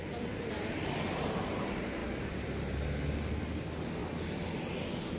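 Steady rushing noise with a deep rumble that swells about three seconds in.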